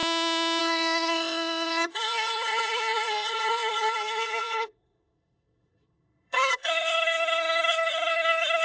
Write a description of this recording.
One young guy playing bugle befor his rehearsal with his military band. Very close recording.